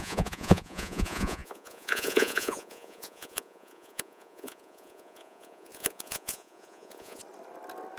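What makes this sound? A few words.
spray bottle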